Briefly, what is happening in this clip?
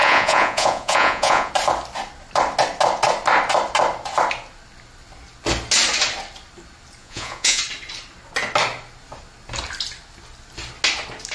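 Kitchen knife chopping a red onion on a wooden chopping board.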